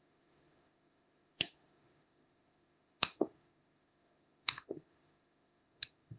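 Small hard objects being handled on a tabletop while making a wax seal: four sharp clicks about a second and a half apart, the last three each followed by a softer, lower knock.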